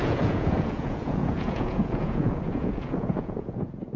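A loud crackling rumble that slowly dies away toward the end.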